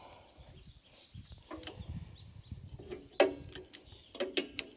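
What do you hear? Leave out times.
Hand tools clicking and clanking against metal hydraulic fittings while a binding hydraulic hose is taken off to be swapped. The sharp strikes come irregularly, some in quick runs, each with a short metallic ring.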